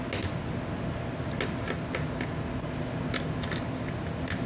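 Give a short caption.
Scattered sharp clicks and light clatters of small plastic and metal laptop parts being pried off and handled by hand, irregular.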